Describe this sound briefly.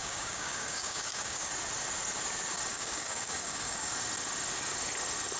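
Steady high-pitched chorus of insects in the garden.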